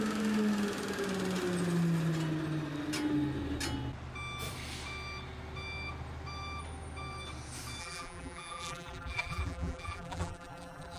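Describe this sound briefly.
Rear-loader garbage truck: its diesel engine revs up and falls back as the packer works.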